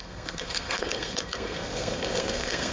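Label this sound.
airsoft rifle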